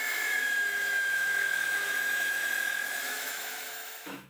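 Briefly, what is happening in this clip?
Homemade drill press running and drilling holes through a wooden push-block base.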